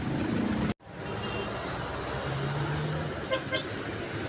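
Street traffic, with vehicle engines running and passing; the sound drops out for an instant about a second in. A vehicle horn gives two short toots near the end.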